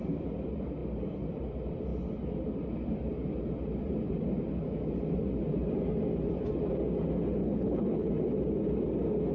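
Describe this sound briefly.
Odakyu 60000-series MSE Romancecar running through a subway tunnel, heard from inside the passenger car: a steady low rumble of wheels and running gear.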